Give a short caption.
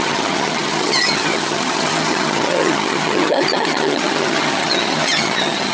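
Surf washing up on a sandy beach, a steady hiss that slowly swells and eases.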